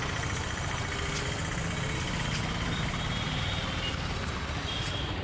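Steady low rumble of a horse-drawn tonga rolling along a city street, its wheels and wooden frame running over the road, mixed with the noise of the surrounding motor traffic.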